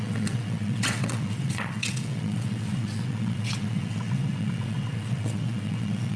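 Light clicks and taps of a small metal laser pointer being pushed into and seated in a 3D-printed plastic holder, a handful of sharp ticks spread over a few seconds, over a steady low hum.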